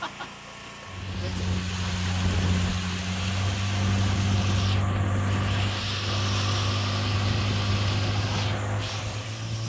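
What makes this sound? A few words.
boat engine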